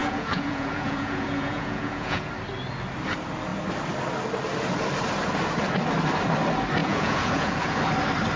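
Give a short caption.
Model diesel railbus running along the track: a steady engine-like drone.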